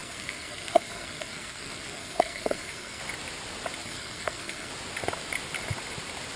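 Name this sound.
underwater clicks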